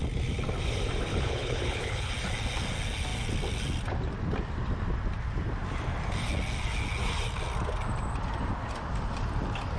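Cyclocross bike rattling over rough ground at race speed, its drivetrain clicking and ratcheting, under steady wind rumble on the microphone. The rattling comes and goes in stretches.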